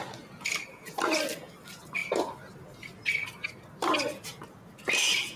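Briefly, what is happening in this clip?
Tennis rally on a hard court: a serve.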